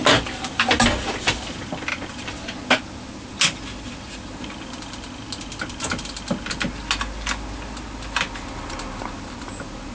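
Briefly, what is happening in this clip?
Hand tools and a hot glue gun being handled on a workbench beside an opened plastic radio transmitter, making irregular clicks and light knocks.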